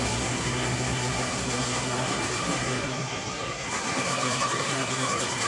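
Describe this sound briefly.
BD 1516 CNC wood turning lathe running: its spindles turn wooden blanks while the cutters carve them, giving a steady mechanical hum with cutting noise.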